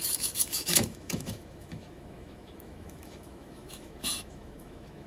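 Kitchen knife slicing through crisp, charred fried chicken thigh: a crackling crunch for about a second and a half, then the blade thuds onto the wooden cutting board a few times, with one more short crunch near the end.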